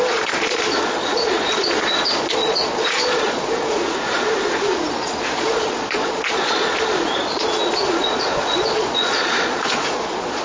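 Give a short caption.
A pigeon cooing in repeated low phrases, with small birds chirping faintly higher up. A few sharp clicks stand out.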